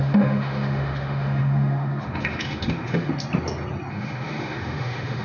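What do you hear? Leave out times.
Cooking oil poured in a thin stream into an empty aluminium kadai.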